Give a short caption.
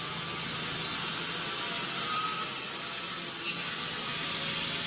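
Wimmer horizontal band sawmill running, its band blade sawing lengthwise through a large log: a steady machine noise with the hiss of the cut.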